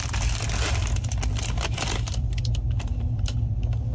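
Plastic snack packets crinkling and rustling as they are picked up and handled, densest in the first two seconds or so and then in scattered crackles. Under them runs the steady low rumble of the moving train.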